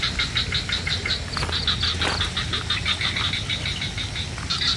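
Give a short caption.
Night chorus of frogs calling in rapid pulsed trains, several voices overlapping and answering one another.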